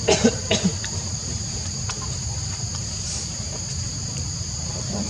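Steady high-pitched insect drone, two even tones held without a break, with a quick cluster of four short sharp sounds about half a second in.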